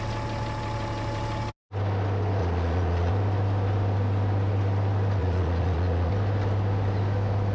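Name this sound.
tractor engine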